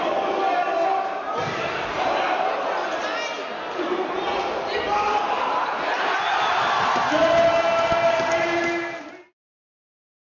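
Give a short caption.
Indoor volleyball rally: the ball is struck hard by hand several times, sharp smacks echoing in a sports hall, over continuous voices from players and crowd.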